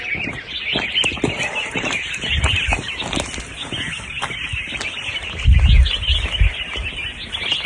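Wild birds chirping continuously, many small calls overlapping. A few low thumps come about two-thirds of the way through.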